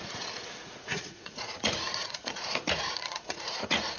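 Hydraulic floor jack being pumped to lift a lower control arm, a sharp click about once a second with each stroke of the handle.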